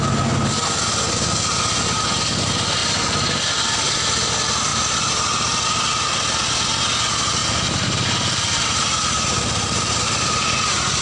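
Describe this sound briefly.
Engine-driven homemade circular saw bench running steadily, its blade cutting a mahogany log as the log is pushed through, with a steady motor hum under a high saw whine.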